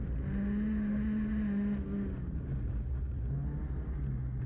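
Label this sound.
car engine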